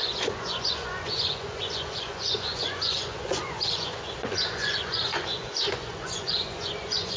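A small bird chirping over and over, with a few sharp clicks and knocks from an outboard motor's plastic cowling being unlatched and lifted off.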